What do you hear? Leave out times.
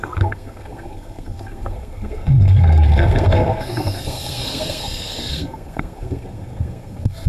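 A scuba diver breathing through a regulator underwater.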